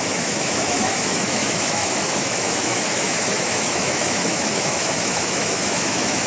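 Mountain river cascading over granite boulders into a pool: a steady rush of white water.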